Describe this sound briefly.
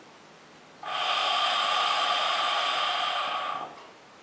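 Air drawn hard through a hookah.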